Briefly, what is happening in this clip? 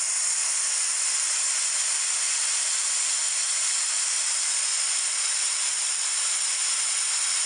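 Compressed air hissing steadily as it is forced through a 1.6 mm nozzle into a venturi tube and onto a small fan blade, at about 3.8 litres a minute. The hiss sits high and echoes a little inside the tube.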